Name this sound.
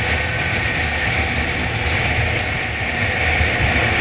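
snowmobile engine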